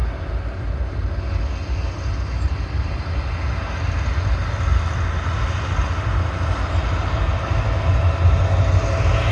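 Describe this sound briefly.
Freight train running over a steel girder bridge.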